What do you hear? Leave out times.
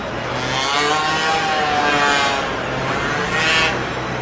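Car engines accelerating through a city intersection, their pitch rising and falling as the cars pass.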